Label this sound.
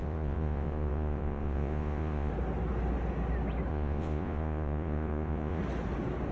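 ship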